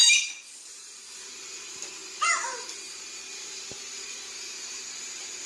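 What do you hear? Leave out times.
A robot vacuum cleaner running steadily on a hardwood floor.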